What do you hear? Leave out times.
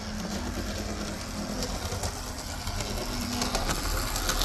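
Märklin Z-scale V36 diesel model locomotive running on track: the small motor and gear drive give a steady, slightly wavering hum and whir.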